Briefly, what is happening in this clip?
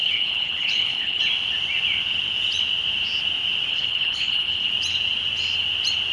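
A dense chorus of spring peepers forms a continuous high-pitched ringing, with many short bird chirps scattered over it.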